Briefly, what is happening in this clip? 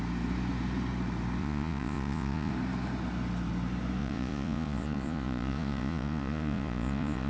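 Diesel engine of a JCB 3DX backhoe loader running steadily under load as it pushes soil with its front bucket.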